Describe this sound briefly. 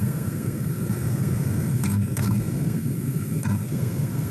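Scattered single clicks of a computer mouse, about fifteen in all and spaced irregularly, over a steady low background rumble.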